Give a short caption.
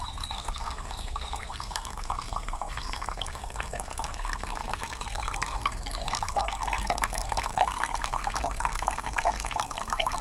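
Water trickling and splashing from a dragon-shaped spout into a stone hand-washing basin (temizuya), a soft, finely pattering trickle.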